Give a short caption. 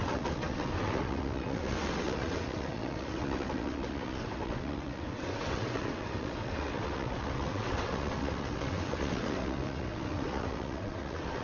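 Double-stack intermodal freight train rolling past: a steady rumble and rattle of the container cars.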